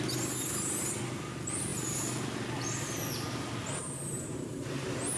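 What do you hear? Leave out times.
Baby macaque screaming in a run of about eight short, very high-pitched squeals, over a steady low engine hum in the background.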